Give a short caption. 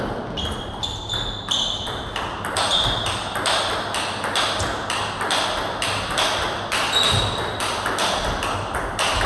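Table tennis rally: the celluloid-type ball clicking back and forth off rackets and table in quick hard knocks with a short pinging ring, echoing in a large hall.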